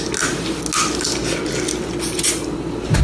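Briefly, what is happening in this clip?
Crab leg shells being cracked and snapped apart by hand: scattered sharp cracks and clicks.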